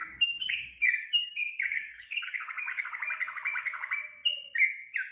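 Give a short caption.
Yellow-vented bulbul singing.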